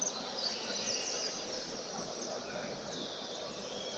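Several caged saffron finches (canário-da-terra) singing at once: rapid, overlapping high chirps and trills.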